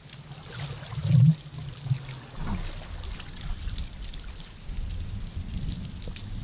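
Underwater sound picked up by a spearfisher's camera: scattered faint clicks and crackles over low water noise, with one short low thump about a second in, and a steady low rush of water from a little before halfway on.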